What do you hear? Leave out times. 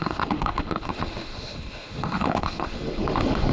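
Mountain bike rolling over a rough forest dirt trail: tyres crunching on dirt and the chain and frame rattling and knocking over bumps.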